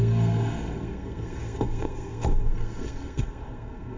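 An electric seat motor in a 2022 Ford Expedition running with a steady hum that cuts off about a second in. Then come a few sharp clicks and knocks from the seat hardware, the loudest about halfway through.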